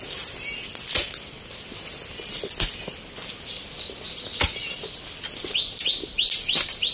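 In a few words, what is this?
tool strikes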